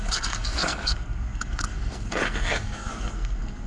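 Footsteps and shuffling on loose gravel with handling noise from a handheld camera: a few short scuffs and two small clicks over a low steady rumble.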